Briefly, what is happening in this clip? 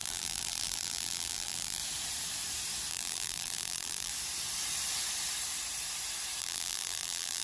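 Victorian Railways R-class steam locomotive R711 standing at the platform, venting a steady hiss of steam.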